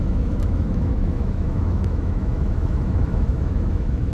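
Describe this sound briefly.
Car driving at a steady pace: a constant low rumble of engine and road noise.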